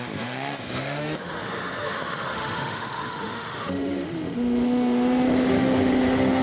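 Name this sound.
buggy engine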